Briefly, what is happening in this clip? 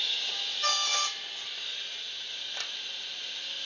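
A person whistling a few short notes that rise and fall.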